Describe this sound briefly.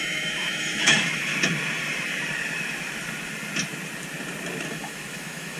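McNeilus rear-load garbage truck's hydraulic packer cycling.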